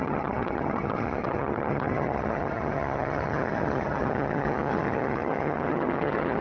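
Wind rushing over the microphone of a moving motorcycle, mixed with its engine running. The rush eases about half a second in and builds again toward the end.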